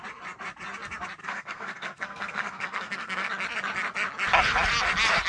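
A group of ducks quacking in quick, continuous chatter, growing louder near the end.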